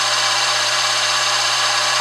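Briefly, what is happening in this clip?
Grizzly G0704 milling machine's spindle running at a steady whine while a 1/8 inch drill bit feeds into aluminum.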